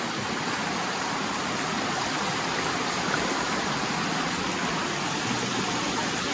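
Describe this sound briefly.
River water rushing steadily.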